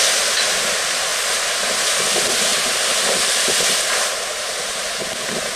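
Storm waves breaking over a concrete wall and surging across a flooded slipway: a steady rush of surf with wind, easing a little after about four seconds.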